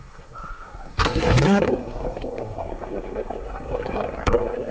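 River water splashing loudly as the camera plunges in about a second in. The water then gurgles and rushes, muffled by the camera being under the surface, over a steady hum, with a sharp knock near the end.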